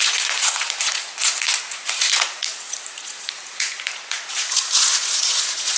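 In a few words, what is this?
plastic gloves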